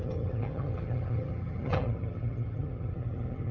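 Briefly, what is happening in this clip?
Caterpillar 320C excavator's six-cylinder diesel engine running steadily under working load, with a tonal hydraulic whine that glides in pitch as the arm and bucket move.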